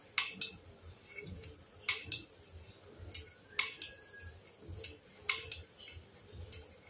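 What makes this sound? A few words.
washing machine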